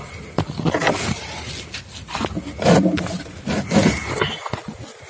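Scattered scrapes, rubs and small knocks of someone crawling and shifting in the cramped space under a wooden floor, with clothing rustling and the handheld phone brushing against things.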